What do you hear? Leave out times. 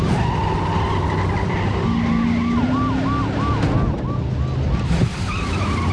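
Car chase: car engines running hard and tyres skidding, with a police siren yelping in quick rising-and-falling sweeps that come and go in runs.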